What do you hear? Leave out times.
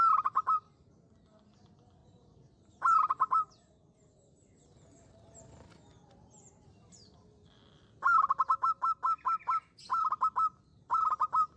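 Male zebra dove (perkutut) singing a clear, crisp decoy call: repeated short bursts of rapid staccato cooing notes, some phrases single and some run together.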